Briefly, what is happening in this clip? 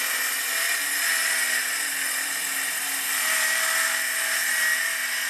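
Milwaukee Fuel cordless circular saw running steadily under load, its blade ripping lengthwise through plywood with a continuous high whine.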